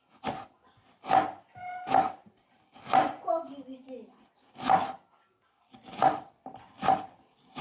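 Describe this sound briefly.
Kitchen knife slicing a red onion on a plastic cutting board.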